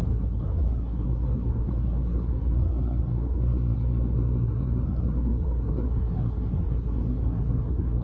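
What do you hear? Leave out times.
Car engine and road noise heard from inside the cabin, with tyres on wet pavement.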